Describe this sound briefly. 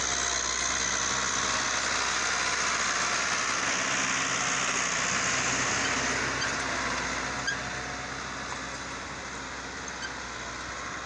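Euro Ford 5880 tractor engine running steadily under load as it pulls a cultivator set full deep through the soil.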